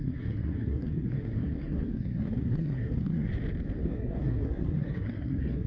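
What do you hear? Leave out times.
Heavy wind buffeting on a rider's hat-mounted camera microphone during a gallop, a loud, steady low rumble.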